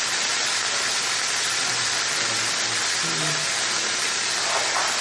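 Broccoli stir-frying in butter in a pan, sizzling with a steady even hiss.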